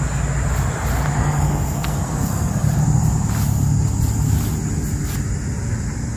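Summer garden ambience: a steady, high insect trill over a low, steady rumble.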